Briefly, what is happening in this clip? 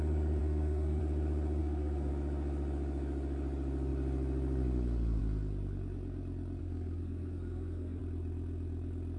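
Volvo S60R's turbocharged 2.5-litre inline five-cylinder engine, exhaust without catalytic converters, running at a steady fast idle just after a cold start.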